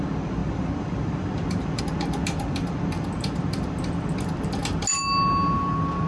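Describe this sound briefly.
A low steady hum with a few faint handling clicks.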